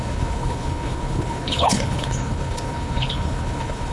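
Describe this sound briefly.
Seven-week-old puppies yelping.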